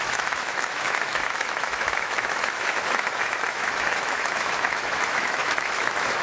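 A large audience applauding, starting abruptly and keeping up a steady, dense clapping.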